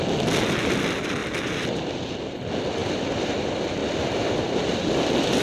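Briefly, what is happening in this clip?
Wind rushing over the microphone of a downhill-moving snowboarder's camera, mixed with the board sliding and scraping over snow.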